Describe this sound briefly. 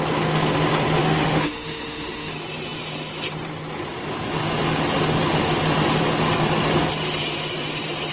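Metal lathe running with a steady hum while its cutting tool screw-cuts a thread on a steel sleeve.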